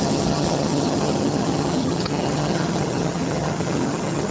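Several small 120-class youth racing snowmobiles running together around the course, their engines a steady continuous buzz.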